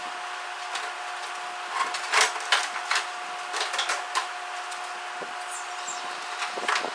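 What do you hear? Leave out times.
Knocks, clacks and scrapes of a fiberglass upper engine cowling being set down and pressed into place against the lower cowling, at irregular intervals.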